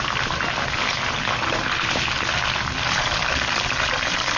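Chicken drumsticks shallow-frying in hot oil with rosemary and garlic in a wok: a steady crackling sizzle with many fine pops.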